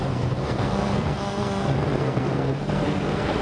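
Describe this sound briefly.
A drone's electric motors and three-blade propellers whine loudly right at the camera's microphone, mounted on the aircraft.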